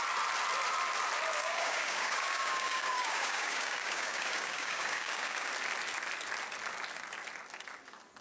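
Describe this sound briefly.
Theatre audience applauding, with some cheering, after a dance routine ends.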